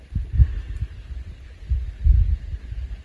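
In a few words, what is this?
wind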